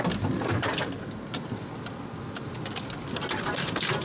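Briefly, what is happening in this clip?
A vehicle bumping slowly along a rough dirt trail: a low rumble under irregular clicks, knocks and rattles.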